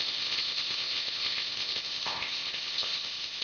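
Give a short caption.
Pieces of pork leg sizzling as they fry in hot mustard oil in an open aluminium pressure cooker, with a metal spatula stirring and clinking against the pot now and then.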